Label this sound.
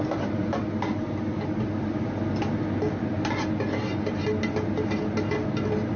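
frying pan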